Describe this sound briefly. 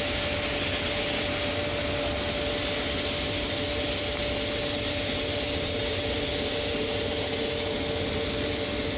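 Locomotive approaching slowly.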